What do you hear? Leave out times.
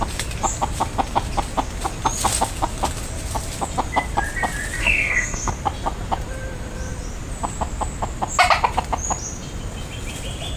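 Red junglefowl clucking faintly while foraging, with a few high chirps and calls from other birds.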